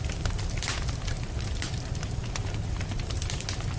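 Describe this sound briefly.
Wood fire crackling in a fireplace: irregular sharp pops and snaps over a steady low rumble.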